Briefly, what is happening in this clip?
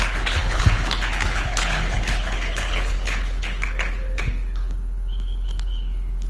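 Congregation applauding.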